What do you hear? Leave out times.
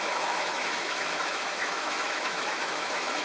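Steady, even hiss and rush of aquarium equipment running: pump-driven water flow or aeration in the tank, with no change throughout.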